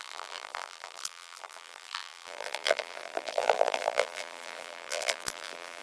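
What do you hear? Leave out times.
Handling noises inside a blast cabinet: a plastic air hose and its fittings shifted and rustled over loose blasting grit.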